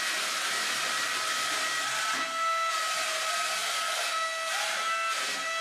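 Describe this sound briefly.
Suction fan of a remote-control wall-climbing toy tank running with a steady high-pitched whine over a hiss of rushing air, holding the tank against the wall as it drives.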